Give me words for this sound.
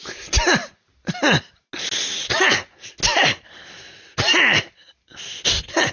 AS012949 excitement
voice of user AS012949
provocation, male, incitation, voice, wordless, instigation, incitement, human, man, excitement, vocal